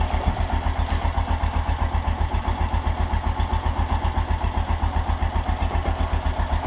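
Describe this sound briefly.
ATV engine idling with a steady, even pulse.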